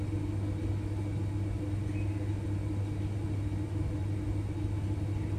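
A steady low hum with an even background hiss that does not change.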